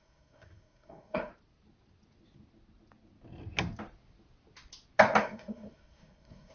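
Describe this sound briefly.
Scattered knocks, thumps and rustling.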